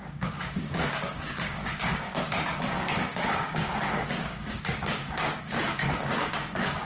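Labrador retriever puppies eating from a bowl: quick crunches and clicks, several a second, as they chew and knock the bowl.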